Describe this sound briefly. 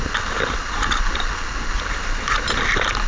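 Long dry grass brushing and crackling against the camera's microphone as it pushes through, in irregular clusters of crackles and clicks over a steady low background noise.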